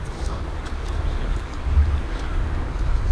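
Outdoor ambience: a steady low rumble with faint, scattered bird calls.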